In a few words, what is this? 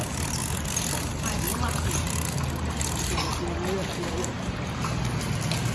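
rumble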